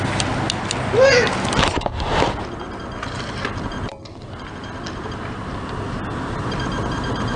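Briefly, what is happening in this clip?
Outdoor residential street ambience picked up by a handheld camera while walking: a steady low hum under a noisy background.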